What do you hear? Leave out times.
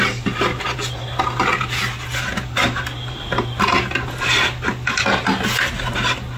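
Scissors cutting through a stiff paper-mache hat box: irregular crunching snips, with the cardboard rubbing and rustling as the box is turned.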